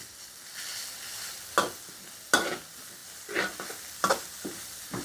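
Pounded galangal, lemongrass and garlic sizzling in hot lard in a steel wok over high heat, fried until fragrant. A metal spatula scrapes and clinks against the wok about five times as it stirs.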